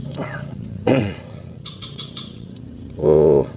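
Steady high-pitched insect noise, like crickets. About half a second in there is a short falling pitched sound, and near the end a louder, wavering pitched sound lasts about half a second.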